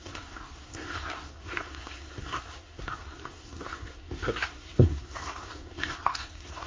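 Raw chicken pieces in marinade being squeezed and turned by a gloved hand in a glass bowl: irregular wet squelches, several a second, with a dull thump about four and a half seconds in.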